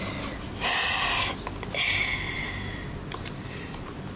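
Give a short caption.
Hands handling toys.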